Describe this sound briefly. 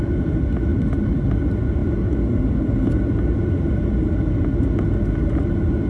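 Airliner cabin noise during landing: a steady, loud rumble of the engines and rushing air, with a few steady whining engine tones above it.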